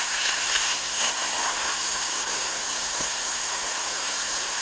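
Steady, even hiss of open-water ambience over calm sea, with a thin, constant high-pitched tone.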